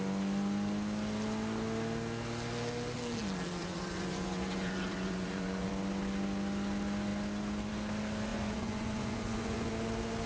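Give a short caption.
Mazda MX-5 race car's four-cylinder engine heard from inside the cockpit.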